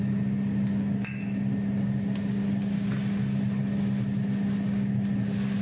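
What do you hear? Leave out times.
Steady low motor hum, with a few faint clicks and taps over it.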